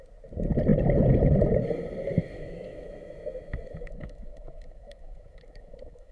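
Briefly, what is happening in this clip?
Underwater sound of a scuba diver's own breathing through the regulator.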